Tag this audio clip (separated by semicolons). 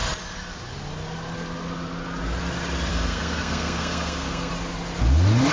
car; drive; engine; motor; starting